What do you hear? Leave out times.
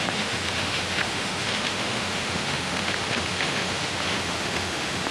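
Steady hiss of an old film soundtrack, with faint scattered clicks and crackles.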